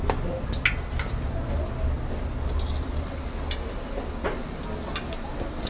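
Batter-coated green chillies deep-frying in hot ghee, bubbling with scattered crackles and pops, over a steady low hum.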